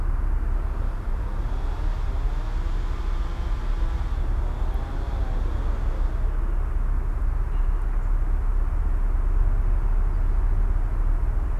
ICE station, Limburg an der Lahn, Deutschland - high speed train
ICE train passing-by at high speed
(Sony PCM D50, DPA4060)
Limburg, Germany, 29 October 2014